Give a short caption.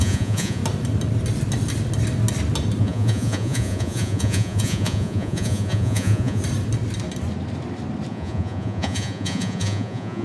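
Sliced garlic deep-frying in oil on a teppanyaki steel griddle, sizzling and crackling steadily, with light clicks and scrapes of the chef's metal spatulas.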